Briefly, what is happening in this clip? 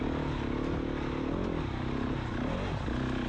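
Motorcycle engine running under the rider on a dirt trail, its revs rising and falling as the throttle opens and closes.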